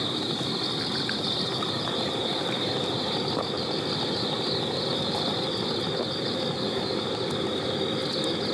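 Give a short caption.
Crickets chirring in a steady high, rapidly pulsing trill that never stops, over a steady low rumble of background noise.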